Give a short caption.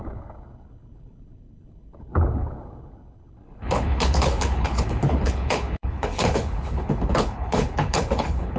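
Ball hockey stick blade rapidly tapping and dragging a ball on a practice mat during stickhandling: a fast clatter of clicks in two long runs, with a pause of a few scattered knocks between them.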